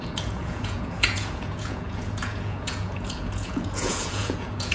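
Close-miked eating sounds: wet chewing and lip smacks of mouthfuls of rice and fried pork eaten by hand, with a few short sharp clicks scattered through, over a faint low hum.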